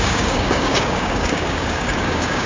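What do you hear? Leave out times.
Adult tricycle with a wire basket rolling over brick paving, rattling with many irregular clicks, over a steady low rumble.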